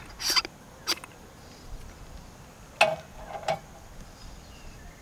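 Light clicks and knocks of metal camp coffee gear being handled on a metal mesh table, with two louder, briefly ringing clinks about three seconds in, under a second apart.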